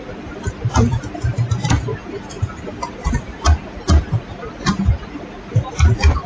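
Typing on a computer keyboard: slow, uneven key clicks, about two a second.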